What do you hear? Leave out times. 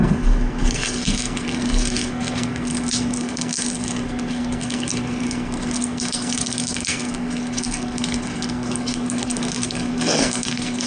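Scattered light clicks and taps of kitchen utensils and dishes being handled, over a steady low hum.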